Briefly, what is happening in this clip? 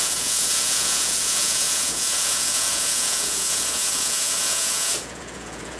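Welding arc laying a bead.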